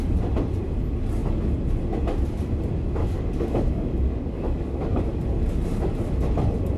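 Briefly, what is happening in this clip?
Interior sound of a JR Kyushu KiHa 40 8000-series diesel railcar, re-engined with a Komatsu diesel engine, under way: a steady deep engine drone and wheel-on-rail rumble with frequent short clicks, heard from inside the passenger cabin.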